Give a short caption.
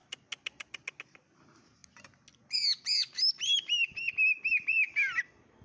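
Male greater green leafbird (cucak ijo) singing in three loud bursts. The first is a run of rapid clicking notes with four falling whistles.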